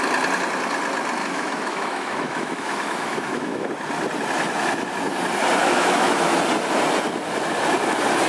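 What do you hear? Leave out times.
Volvo heavy-haulage truck and low-loader trailer approaching and passing close, a loud steady rumble of engine and heavy road noise mixed with passing traffic.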